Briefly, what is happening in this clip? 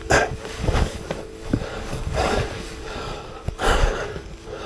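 A climber's heavy, gasping breathing.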